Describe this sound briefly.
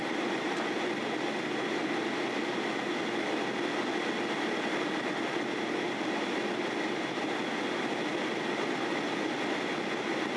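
Steady cabin noise inside a Boeing 737-800 in flight: the even hum of its CFM56-7B turbofan engines and rushing airflow, with a faint steady high whine on top.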